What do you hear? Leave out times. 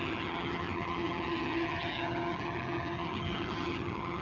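Farm tractor engine running steadily as it pulls a bed-shaping implement through the soil.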